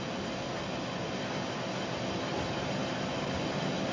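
A steady, loud rushing noise with no pitch or rhythm, holding evenly throughout.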